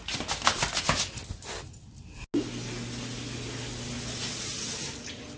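A quick run of clicks and scuffles, then, after a cut, tap water running steadily into a bathroom sink as a child washes his hands, with a low hum underneath; the water falls away near the end.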